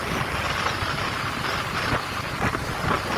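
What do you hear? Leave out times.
Steady rush of wind and splashing spray from a motor launch running at speed across the water.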